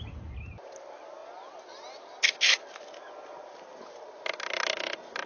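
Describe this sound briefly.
Ford Transit rear wheel hub being pushed and tapped onto the axle shaft with a dead-blow mallet.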